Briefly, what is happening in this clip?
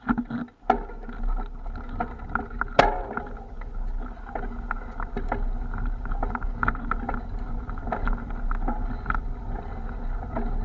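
Mountain bike riding over a rough dirt track, heard through a bike-mounted camera: a steady rumble with frequent knocks and rattles from the bumps.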